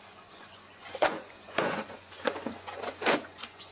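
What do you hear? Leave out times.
Handling sounds of a crocodile being skinned: scattered knocks and clicks.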